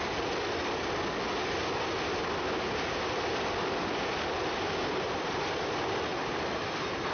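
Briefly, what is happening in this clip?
R142A subway train pulling out and accelerating.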